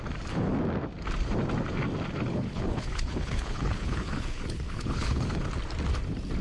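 Commencal downhill mountain bike descending a rough trail at speed: wind buffeting the action camera's microphone over a steady rumble, with many quick clicks and knocks from the tyres, chain and frame rattling over rocks and roots.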